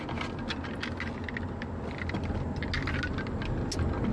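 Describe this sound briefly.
Steady low rumble of a moving car heard from inside the cabin, with scattered light ticks throughout.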